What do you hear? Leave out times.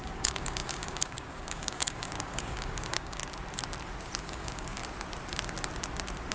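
Steady rain falling, with many close raindrops ticking sharply.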